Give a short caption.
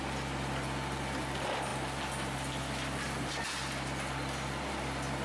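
Excavator's diesel engine running steadily with a deep hum while an MTCR 04 hydraulic demolition shear crunches through reinforced concrete, with scattered short cracks as the concrete breaks.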